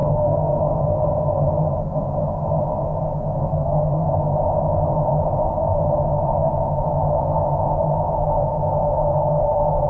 Void of a Black Hole (fictional)
A production sound created for a film project where the character is looking into the void of a Black Hole - and the emptiness overwhelms. The track is rooted in me slowly exhaling across the microphone. A flanger and low-pass filter is responsible for the rest!
Created on 04/17/2021 with an H4n and Sennheiser Shotgun Mic.
emptiness, hole, void, black, empty